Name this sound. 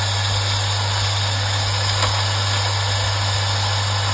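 water pump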